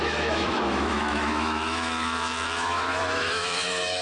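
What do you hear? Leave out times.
British Superbike racing motorcycles' engines running at high revs as the bikes pass, their notes rising and falling in pitch as they go by.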